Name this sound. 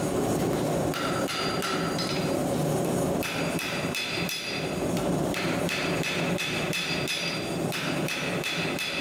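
hammer on anvil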